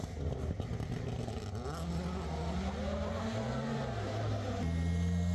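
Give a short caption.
Rally car engine running loud at high revs.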